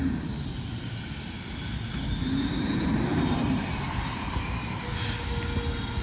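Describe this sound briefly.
A Peterbilt garbage truck with a New Way King Cobra rear loader, heard from down the street.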